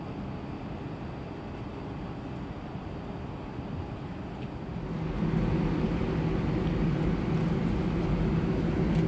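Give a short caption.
Airbus A319 cabin noise on the ground: a steady hum.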